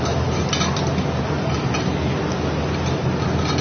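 Chain wrench links clinking lightly against the metal of a spin-on filter canister on a screw air compressor as the wrench is worked to loosen it: a handful of short metallic clicks. Under them runs a steady low machinery hum.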